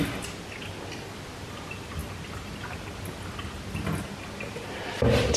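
Spoiled oat milk being poured from a carton into a stainless-steel sink, a faint run of dripping and splashing. Near the end comes a single sharp thump as the carton is set down on the counter.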